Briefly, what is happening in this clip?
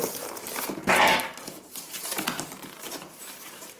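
Cardboard boxes being handled by hand: flaps rustling and scraping as a boxed mixer grinder is worked out of its shipping carton, with irregular clicks and a few louder knocks.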